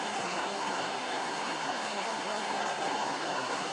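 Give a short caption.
Steady hiss of a handheld gas torch flame held on an aluminum outboard skeg, heating it for aluminum welding rod; the metal is just short of hot enough for the rod to wet out.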